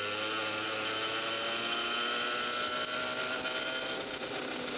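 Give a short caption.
Two-stroke 125cc TAG kart engine at race speed, its pitch climbing along the straights and dropping into the corners over and over.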